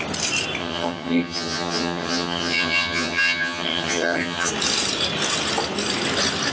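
Murmur of a gathered crowd, with scattered indistinct voices and a few brief clicks.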